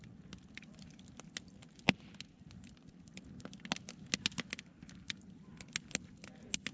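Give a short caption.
Wood campfire burning and crackling, with frequent sharp, irregular pops of varying loudness over a steady low rush.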